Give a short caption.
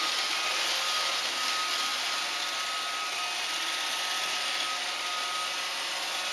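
iRobot Roomba robot vacuum running, a steady whirring hiss with a faint whine that comes and goes.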